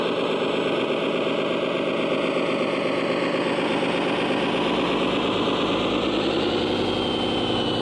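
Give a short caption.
Radio-controlled scale Caterpillar 777D dump truck running as it drives.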